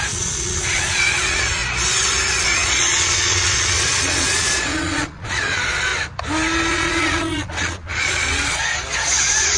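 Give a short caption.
Small electric motors and gearboxes of radio-controlled construction models whining in short bursts that rise and fall in pitch as the machines dig, with scraping and clicking throughout.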